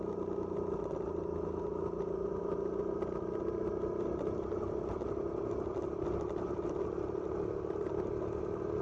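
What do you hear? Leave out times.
Motorcycle engine running steadily while riding, with wind noise over the microphone.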